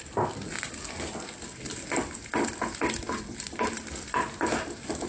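Raisins frying in ghee in a non-stick pan, a steady sizzle, with a spatula scraping and knocking against the pan in quick irregular strokes as they are stirred.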